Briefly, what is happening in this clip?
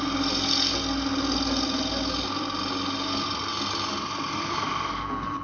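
Turning gouge cutting the outside of a small beech bowl blank spinning on a Union Graduate wood lathe: a continuous hissing, scraping cut with the lathe's hum underneath.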